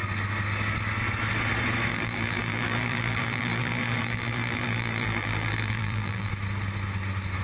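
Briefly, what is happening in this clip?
Motorcycle engine running under way, heard from on the bike, with a steady rush of wind and road noise.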